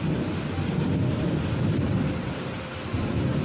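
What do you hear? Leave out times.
Steady rain falling.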